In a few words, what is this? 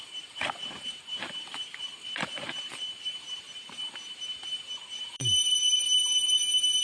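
digging tool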